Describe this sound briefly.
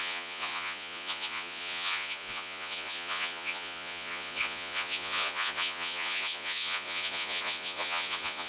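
Plastic epoxy spreader scraping and smearing wet epoxy across bare plywood, a run of quick scrapes and light clicks with a wet hiss, as the transom pieces are wetted out with epoxy.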